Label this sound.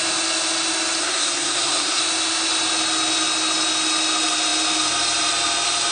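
cordless drill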